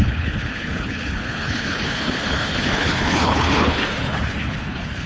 Soundscapes > Urban
car driving by
car, traffic, vehicle